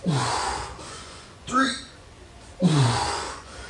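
A man's heavy, gasping exhale with a falling pitch from the strain of pulling through a horizontal pull-up (inverted row), then a second sighing exhale about three seconds in as the set ends.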